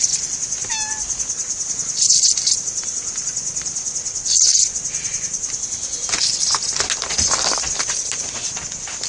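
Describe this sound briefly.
Kittens scuffling and pawing at a beetle on a floor, in short rustling scrabbles, with a steady high-pitched insect trill behind them throughout.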